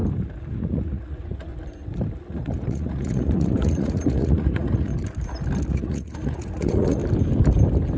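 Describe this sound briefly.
Mountain bike ridden along a dirt singletrack: wind rumbling on the microphone, tyres on dirt and the bike rattling over bumps.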